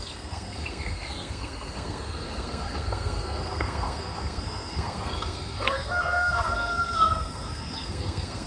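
A rooster crowing once, a call of about a second and a half, roughly two-thirds of the way through. Under it are a faint steady high whine and a few soft snips of scissors cutting a paper envelope.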